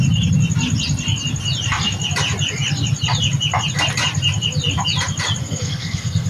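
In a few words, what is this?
chirping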